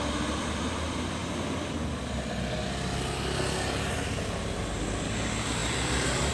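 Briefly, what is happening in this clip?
Loaded light cargo truck's diesel engine accelerating away, its note rising and falling several times as it works through the gears.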